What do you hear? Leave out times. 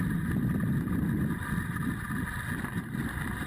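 Adventure motorcycle's engine running steadily as the bike rides along, heard from a camera mounted on the bike.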